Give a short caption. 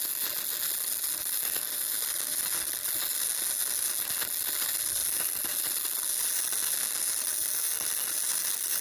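A faint steady hum.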